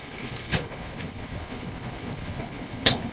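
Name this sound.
clock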